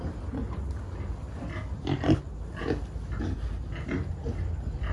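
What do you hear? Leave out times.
A pen of two-month-old weaner pigs grunting: many short, separate grunts throughout, with a few louder, sharper calls, over a low steady rumble.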